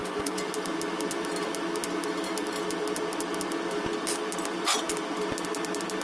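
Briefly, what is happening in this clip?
Electric arc welding on thin sheet steel.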